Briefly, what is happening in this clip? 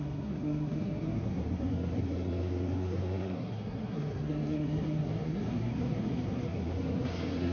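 1984 VW Golf Mk2 GTI's 1.8-litre four-cylinder engine running and being driven, its pitch climbing and dropping back again and again as the car accelerates through the gears.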